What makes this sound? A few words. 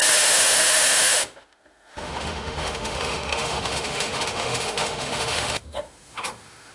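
power tool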